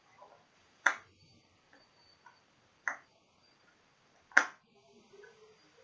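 Three sharp plastic clicks, a second or two apart with the last the loudest: a green snap-on lid being pressed onto a small clear plastic deli cup.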